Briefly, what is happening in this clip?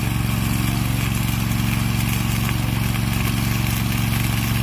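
Automated rail welding machine running during a weld: a steady, even machine drone with a strong low hum.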